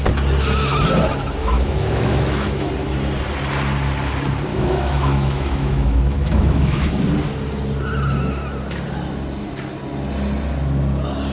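Car engine running hard, with two short tire squeals, about a second in and again near the end.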